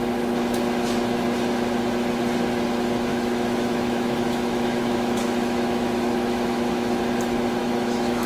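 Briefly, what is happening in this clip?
Room tone: a steady hum with a faint hiss, and a few faint ticks here and there.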